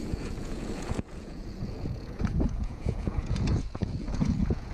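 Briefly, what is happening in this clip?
Wind noise buffeting the camera's microphone as a mountain bike descends a dirt trail at speed, with tyre noise on the dirt and short knocks and rattles from the bike over bumps.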